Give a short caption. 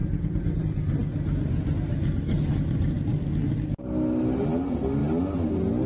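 Lancia Stratos rally car's V6 engine running steadily at low revs.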